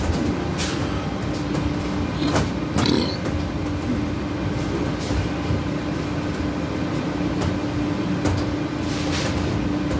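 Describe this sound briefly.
Steady hum of commercial kitchen machinery, with one constant low tone over even noise. Occasional light clicks and knocks of kitchen handling break through.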